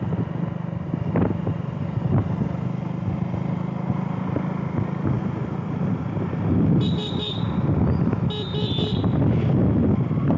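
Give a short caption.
Motorcycle engine running steadily at cruising speed with wind and road noise, heard from the rider's seat.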